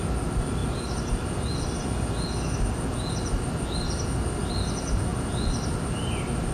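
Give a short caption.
Backyard ambience: a steady high-pitched insect trill throughout, with birds singing short chirps and repeated falling notes, over a low background rumble.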